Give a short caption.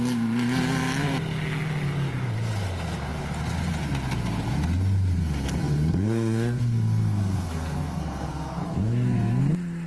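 Off-road racing buggy engines revving hard, their pitch climbing and dropping again and again as the throttle is worked.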